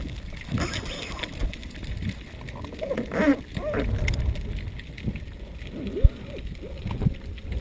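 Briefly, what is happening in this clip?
Underwater sound from a diver's camera during a freedive.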